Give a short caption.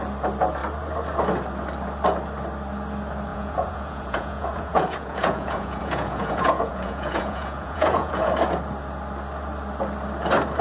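Hydraulic rock breaker on an L&T-Komatsu PC200 excavator hammering its chisel into boulders. Runs of rapid blows on stone come and go.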